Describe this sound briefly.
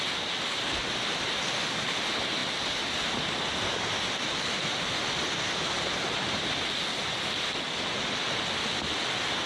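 Steady rush of fast whitewater rapids on a river running high, heard close up from a kayak riding through them.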